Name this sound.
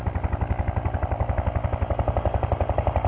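helicopter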